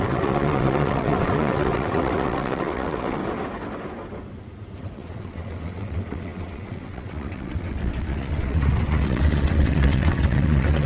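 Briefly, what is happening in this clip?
Soft-touch automatic car wash heard from inside the car: water spray and cloth brushes scrubbing the body and glass over a steady low rumble.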